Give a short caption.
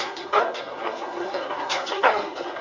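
Smith machine in use for squats.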